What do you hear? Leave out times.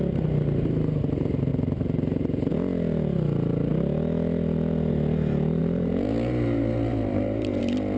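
Honda CRF single-cylinder four-stroke dirt bike engine being ridden hard through snow. Its pitch rises and falls again and again as the throttle is opened and closed.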